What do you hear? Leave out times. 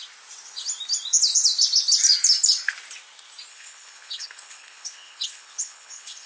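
Several songbirds singing and calling.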